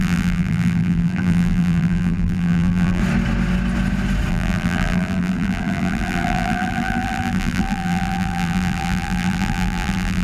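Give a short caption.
Sports-racing car engine heard from inside the open cockpit at racing speed, its pitch climbing slowly under throttle and dropping back a few times as the driver changes gear or lifts, over a steady rushing noise.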